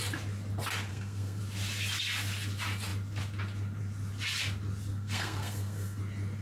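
Hands rubbing and gripping a cotton T-shirt during a shoulder and arm massage: several short rustling swishes, the longest about two seconds in, over a steady low hum.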